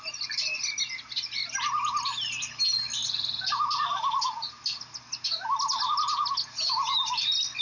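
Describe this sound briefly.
Forest songbirds singing and calling, a busy mix of high chirps and trills.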